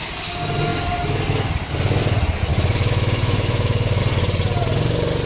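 Honda Activa scooter's single-cylinder four-stroke engine running with an abnormal, excessive noise, growing louder about one and a half seconds in. The mechanic suspects a loose air-filter pipe, since the silencer shows no leak.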